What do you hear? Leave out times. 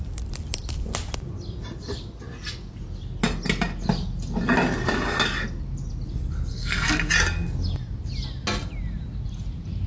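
A metal spoon scraping and clinking against an aluminium cooking pot of rice and its lid, in several clusters as the rice is scooped out. Birds chirp faintly between them.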